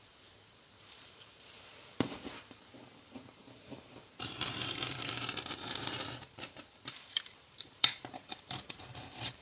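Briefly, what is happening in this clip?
Utility knife cutting leather along a steel ruler.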